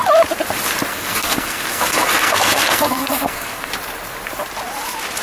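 Domestic hens clucking: short calls right at the start and again about two to three seconds in, with a few sharp knocks among them.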